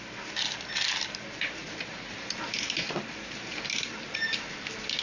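Cordless electric ratchet running in several short bursts as it spins a bolt in. The bolt is only being snugged down here, to be torqued later.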